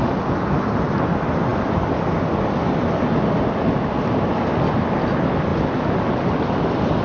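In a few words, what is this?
car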